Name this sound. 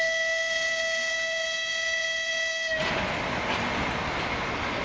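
train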